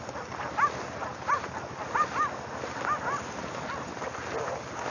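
Hunting dogs barking in the distance: a string of short, high barks, some in quick pairs, over the swish of people walking through tall dry grass.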